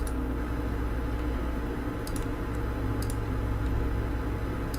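Four faint clicks of computer input, each a quick press-and-release double click, at uneven spacing over a steady low room hum.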